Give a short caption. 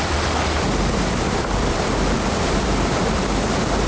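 Motorboat running at speed.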